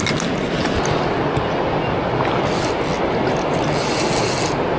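Steady rushing of a flowing river, with a few sharp clicks in the first couple of seconds and a brighter hiss that stops shortly before the end.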